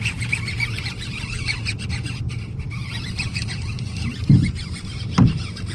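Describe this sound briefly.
A few sharp knocks on a bass boat's deck.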